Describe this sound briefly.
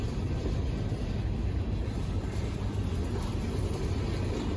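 Freight train of covered hoppers and tank cars rolling past close by: a steady, heavy rumble of steel wheels on the rails with clickety-clack over the rail joints.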